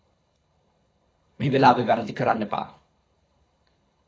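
A man speaking one short phrase in Sinhala, starting about one and a half seconds in. Dead silence either side of it.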